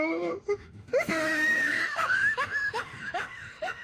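A person laughing off camera: a wavering drawn-out laugh, then a louder outburst about a second in, breaking into a run of short bursts of laughter about three a second.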